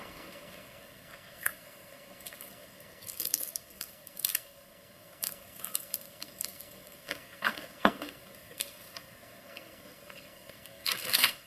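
Close-up crunching and chewing of extra-crispy fried chicken wings: irregular crisp crackles as the coating is bitten and chewed, with a quick flurry of crackles near the end.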